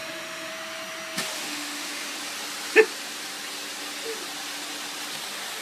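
Small vacuum cleaner running steadily with a whine and airy hiss. About one and a half seconds in, its tone drops in pitch and the hiss grows as the nozzle works against a cloth doll. A single brief, loud, pitched squeak about three seconds in.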